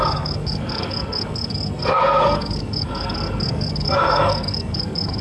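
Crickets chirping steadily, about five chirps a second, with two short harsh cries about two and four seconds in.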